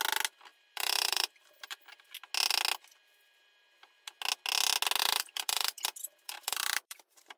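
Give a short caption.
Power drill driving screws through panelling into a wooden frame.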